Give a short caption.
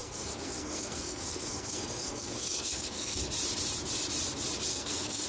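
Blade of a Master Kuo GL-500 tuna knife rubbed back and forth on a 600-grit Chosera sharpening stone: a steady, rhythmic scraping of steel on stone as the edge is worked.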